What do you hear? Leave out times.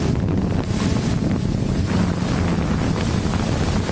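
Electric motors and propellers of an RC multirotor in flight, giving a steady hum under wind rushing over the onboard camera's microphone.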